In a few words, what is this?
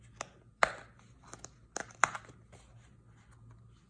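plastic case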